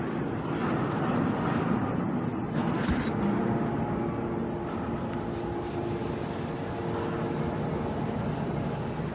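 Hydraulic scrap-can baler running with a steady mechanical drone while its ram pushes a compressed bale of crushed cans out of the chamber. A steady whine joins about three seconds in, just after a sharp click.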